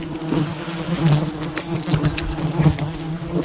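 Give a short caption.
A swarm of giant honeybees buzzing thickly around, a steady droning hum with scattered light clicks, the bees stirred up after their nest has been cut from the tree.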